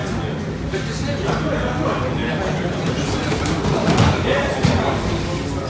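Murmur of voices in a gym hall; about three and a half seconds in, a loud thump of bodies landing on the mat as one grappler is taken down, followed half a second later by a sharp smack.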